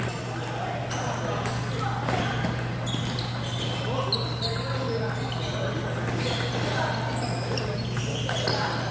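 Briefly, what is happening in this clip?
Table tennis balls clicking off paddles and tabletops in quick, irregular strikes, from the rally at hand and from nearby tables, echoing in a large hall. Voices chatter throughout, over a steady low hum.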